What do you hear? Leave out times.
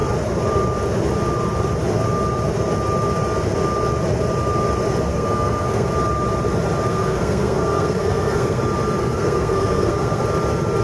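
Steady cabin noise of a jet airliner on descent with its flaps extended: an even drone of engines and rushing air with a thin, steady whine above it.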